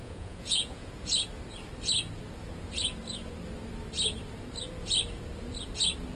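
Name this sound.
sparrow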